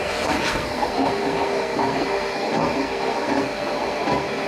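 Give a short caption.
Elektra LBO rotating warning beacons running together: their electric motors and rotating mirror drives whirr steadily, with a few held tones and irregular light ticks. They turn slowly because the supply voltage is low with three lamps connected.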